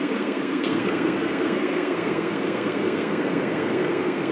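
Mr. Heater propane forced-air heater running, its blower and burner making a loud, steady rushing noise, during a test of its new solenoid gas valve. A single sharp click about half a second in.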